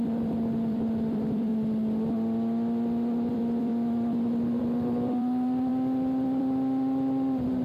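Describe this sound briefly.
Sport motorcycle engine at high revs on track, heard onboard with wind rush on the microphone.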